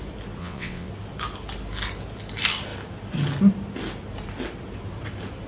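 Close-up mouth sounds of chewing crispy breaded fried chicken: irregular crunches and crackles of the coating between the teeth, with a short hum of the voice about three seconds in.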